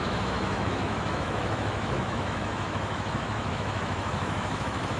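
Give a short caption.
Steady road traffic noise, with vehicle engines running nearby as a low, even hum.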